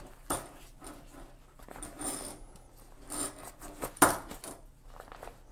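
Handling noise as a trekking pole handle is pushed into the sleeve of a ripstop fabric chair seat: fabric rustling with a few light clacks, and one sharper knock a little over halfway.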